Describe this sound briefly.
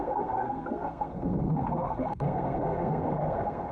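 Scuba diver's regulator breathing heard underwater.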